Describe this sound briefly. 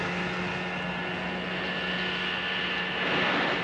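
Speedboat engine whining, its pitch falling as the boat flies over.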